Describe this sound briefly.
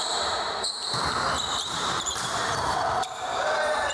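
Volleyball play on an indoor court: shoes squeaking sharply on the floor several times, with ball hits and players' shouts in between.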